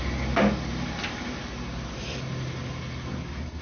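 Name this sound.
keyboard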